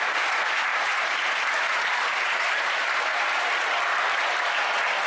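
Ballpark crowd applauding, a steady wash of clapping and crowd noise.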